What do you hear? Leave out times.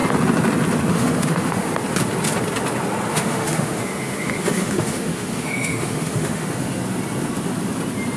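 Automatic car wash heard from inside the car.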